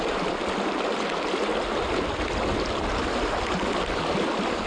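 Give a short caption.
Steady rushing of a fast-flowing river current over its riffles.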